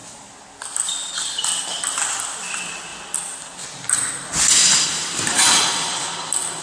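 Table tennis rally: the ball clicks sharply off rackets and table in a quick back-and-forth, with the ticks stopping just before the end as the point finishes.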